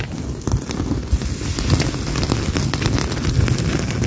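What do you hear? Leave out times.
Fire crackling and sizzling.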